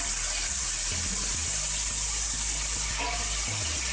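Barbecue sauce sizzling and bubbling in a hot cast-iron skillet, a steady hiss: about half a cup of water has just gone into the pan with the browned vegan pulled pork and seasonings, and it is steaming off.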